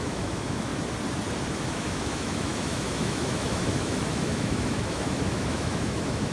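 Steady rush of ocean surf, with wind buffeting the phone's microphone.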